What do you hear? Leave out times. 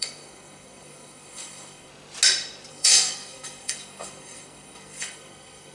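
Metal kitchenware and utensils clattering: a light clink.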